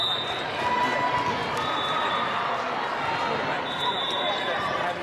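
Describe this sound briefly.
Indoor volleyball play in a large, echoing hall: a volleyball being struck a few times, with players' shoes squeaking briefly on the sport-court floor and players and onlookers calling out and chattering.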